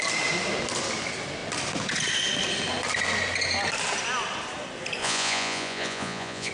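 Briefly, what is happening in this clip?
Badminton rally: sharp racket strikes on the shuttlecock, irregularly spaced, with short high shoe squeaks and footfalls on the court floor.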